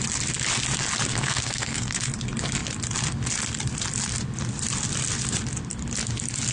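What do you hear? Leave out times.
Small clear plastic bags of miniatures crinkling and rustling as a hand rummages through a box of them and pulls out a handful: an irregular run of crackles.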